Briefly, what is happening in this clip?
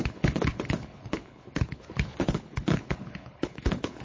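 Aerial fireworks shells launching from mortars and bursting overhead in a rapid, uneven string of bangs and cracks.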